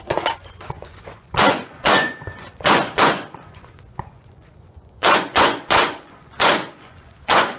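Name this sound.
shotgun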